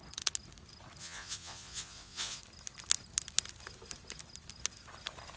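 Small wood fire of dry twigs and sticks crackling, with irregular sharp snaps and pops several times a second.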